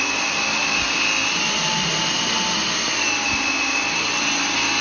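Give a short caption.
G-Tech Air Ram 2 cordless upright vacuum cleaner running continuously over carpet, its high motor whine wavering slightly in pitch as it works.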